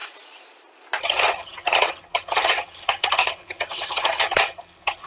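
A paper instruction leaflet being unfolded and handled, rustling and crinkling in several bursts, with one sharp tap about four and a half seconds in.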